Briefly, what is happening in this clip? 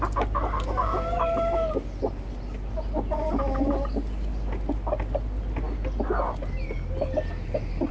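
Hens clucking and giving short calls again and again, some calls rising and falling in pitch, over a low steady hum.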